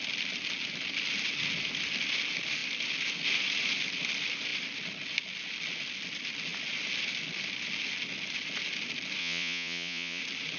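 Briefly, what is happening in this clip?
Rain pelting a car's windshield and roof during a thunderstorm, heard from inside the car as a steady, dense hiss.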